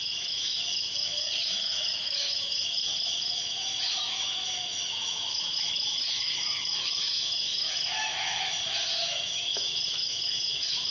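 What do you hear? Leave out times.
Insects chirping.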